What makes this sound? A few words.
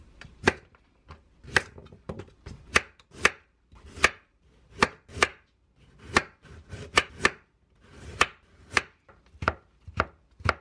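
knife chopping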